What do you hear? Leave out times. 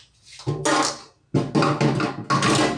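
Dishes being handled in a kitchen sink: metal bowls knocking together.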